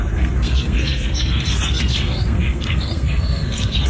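A small hand trowel scraping and scooping dry, crumbly soil in a series of short, irregular scrapes. Birds chirp in the background over a steady low rumble.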